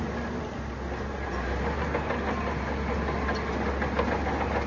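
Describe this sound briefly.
Shantui crawler bulldozer's diesel engine running steadily under load, with the clatter of its steel tracks.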